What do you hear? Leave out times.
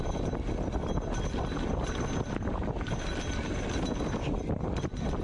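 Mountain bike riding fast over a rough dirt trail: wind rumbling on the microphone, tyre noise and frequent small knocks and rattles from the bike.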